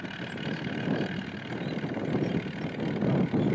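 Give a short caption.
Allis-Chalmers Model M crawler tractor's engine running steadily under load as it pulls a trailed plough.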